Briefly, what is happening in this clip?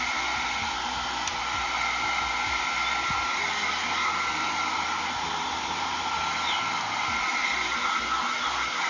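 Handheld hair dryer running steadily: a constant rush of air with a high motor whine.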